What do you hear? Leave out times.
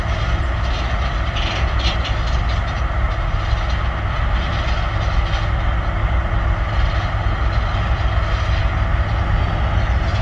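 A heavy freight train of loaded timber wagons, hauled by two locomotives, approaching.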